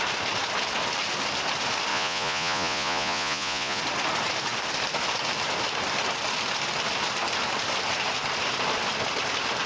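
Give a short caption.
Heavy rain pouring down in a steady hiss.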